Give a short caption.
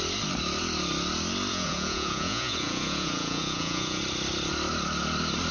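Honda CRF250R's single-cylinder four-stroke engine running throughout, its revs rising and falling again and again as the throttle is worked.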